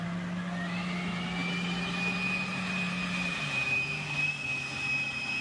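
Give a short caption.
Two 4x4 engines, a Nissan Patrol 3.3 six-cylinder and a Mitsubishi L200 2.5 TDI, held at high, steady revs under load in a tug-of-war on a tow strap.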